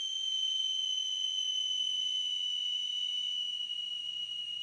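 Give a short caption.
Boatswain's call (bosun's pipe) blown in one long, steady high-pitched note, its required "high pitch" sound.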